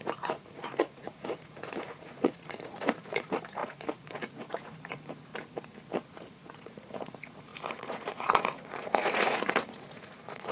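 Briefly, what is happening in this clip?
Close-miked eating of deep-fried, breadcrumb-crusted Japanese curry bread (kare pan).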